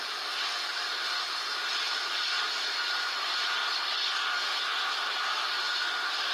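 Steady mechanical drone of harbour machinery working at the fish-unloading quay, with a faint high whine running through it and slow swells in level.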